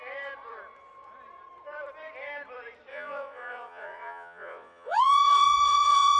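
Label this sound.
air horn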